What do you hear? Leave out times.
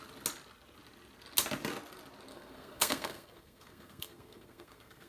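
Two Beyblade Burst spinning tops knocking together in a plastic stadium.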